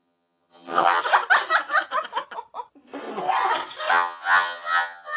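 A woman and a small girl laughing loudly in quick repeated bursts, starting about half a second in.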